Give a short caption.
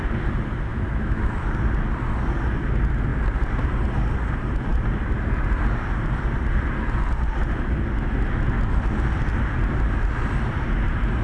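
Steady rumble and hiss heard from inside a hooded Quest velomobile riding on a wet road, the deepest rumble strongest, with road traffic alongside.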